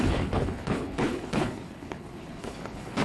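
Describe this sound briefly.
Aerial firework shells bursting overhead.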